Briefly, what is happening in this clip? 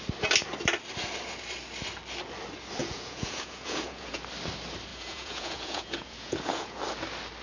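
Irregular knocks and clatter from handling the thin sheet-metal casing of a small electric water heater as it is fitted back over the heater.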